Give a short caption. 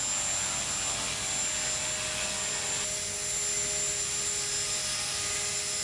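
Align T-Rex 450 electric model helicopter hovering: a steady whine from the brushless motor and gears over the buzz of the rotor blades.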